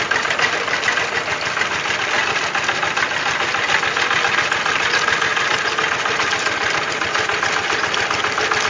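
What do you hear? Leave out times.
Old Kubota single-cylinder diesel engine on a two-wheel hand tractor running under load as its cage wheels level a flooded rice paddy, with a fast, even firing beat. It grows steadily louder as the tractor comes closer.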